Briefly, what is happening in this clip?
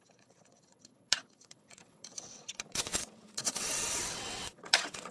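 Cordless drill with a socket running briefly to unscrew the brass valve from an aluminium cream charger flask, amid irregular metallic clinking and clattering as the tools and the flask are handled.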